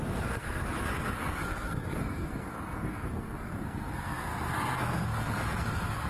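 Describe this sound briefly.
Cars and trucks on a divided highway passing close by, with wind buffeting the microphone of a moving bicycle.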